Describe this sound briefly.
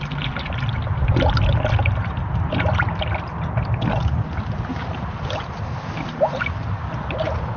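Engine coolant poured from a plastic jug into a spill-free funnel on the radiator filler neck, splashing, trickling and gurgling as it drains into the cooling system.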